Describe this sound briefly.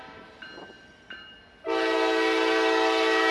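Diesel locomotive horn on a GE ES44AC sounding the grade-crossing signal: long, long, short, long. A crossing bell rings steadily throughout. After the horn, the lead locomotives run past with engine and wheel-on-rail noise.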